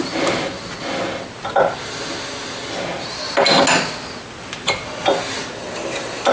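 Sharp metallic clicks and knocks as a four-jaw lathe chuck is turned by hand to center a part against a dial indicator. The loudest cluster of knocks comes about three and a half seconds in.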